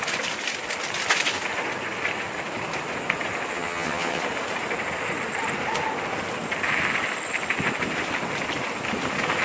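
Mountain bike rolling along a dry dirt singletrack: continuous tyre noise on the dirt, with frequent clicks and rattles from the bike over bumps.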